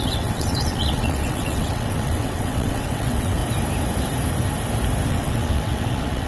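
Outdoor rural ambience: a steady low rumbling noise, with a few short bird chirps near the start and again near the end. A steady high-pitched hiss runs underneath and stops abruptly about two-thirds of the way through.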